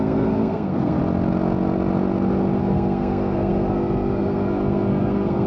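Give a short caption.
BMW G 310 R's single-cylinder engine through its stock Euro 5 exhaust, heard from the rider's seat under way.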